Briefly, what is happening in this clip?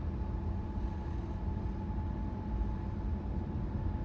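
Inside a Scania K230UB single-deck bus under way: the rear-mounted nine-litre five-cylinder diesel running with a steady whine over the low road rumble, and a few knocks and rattles from the body.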